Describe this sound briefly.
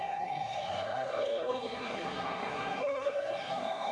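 Fire engine siren wailing in a repeating cycle.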